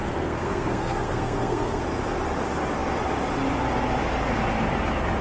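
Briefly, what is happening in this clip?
Steady street traffic noise: a continuous low rumble of road vehicles.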